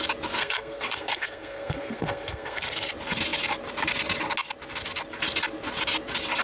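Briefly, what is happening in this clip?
Knife cutting raw chicken and turkey breast into pieces on a plastic cutting board: irregular taps and knocks of the blade and meat on the board, over a faint steady hum.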